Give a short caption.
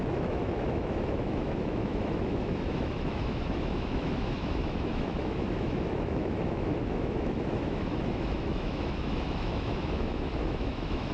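Wind blasting over the microphone of a camera on a moving vehicle: a loud, steady rush with a deep rumble.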